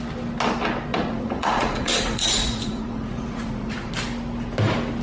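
Scattered light clicks and metallic clinks as T30 Torx screws are worked out with a hand driver and handled, with a sharper knock about four and a half seconds in, over a steady low hum.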